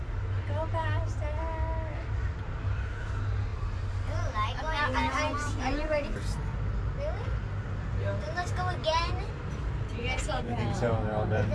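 Steady low rumble inside an enclosed Ferris wheel gondola as it lifts away from the platform and climbs, with voices chatting at intervals.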